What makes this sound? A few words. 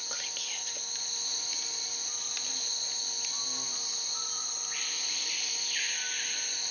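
insects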